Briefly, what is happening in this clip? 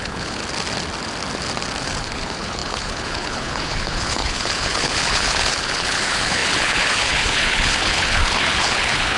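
Steady rain falling, mixed with city traffic noise.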